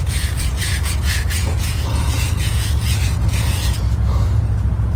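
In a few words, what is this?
wire brush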